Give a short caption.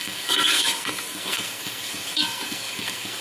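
Tomatoes and potatoes sizzling as they fry in oil in a steel pot, while a steel spoon scrapes and clinks against the pot, stirring in the dry spices.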